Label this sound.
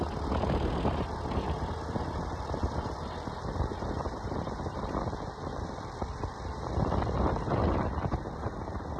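road traffic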